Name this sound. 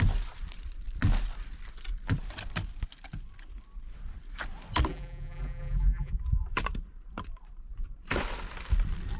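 chopping tool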